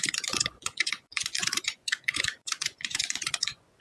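Fast typing on a computer keyboard: quick runs of keystrokes with short pauses between them, stopping shortly before the end.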